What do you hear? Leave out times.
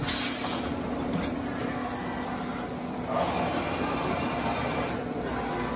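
A 1997 Mazak VTC-30C CNC vertical mill running under power.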